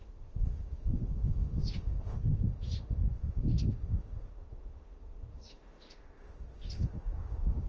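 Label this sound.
bird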